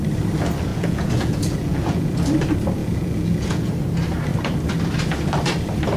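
Dry-erase marker tapping and squeaking against a whiteboard in short, quick strokes, over a steady low room hum.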